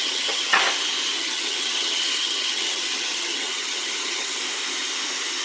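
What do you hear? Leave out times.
Hot air tool blowing steadily with a faint high whistle, heating the graphics card so the solder under the GPU core melts and the core can be lifted off.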